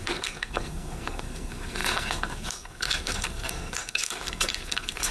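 A small cardboard replacement vape-coil box being opened by hand, with a scattering of light clicks, rustles and crinkles as the lid is lifted and the coil is taken out.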